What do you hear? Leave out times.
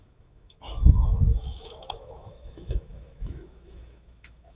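Close-miked crunching and chewing of unripe green mango.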